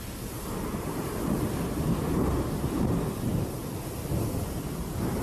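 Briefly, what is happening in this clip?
Thunderstorm: a steady rush of heavy rain under rolling thunder.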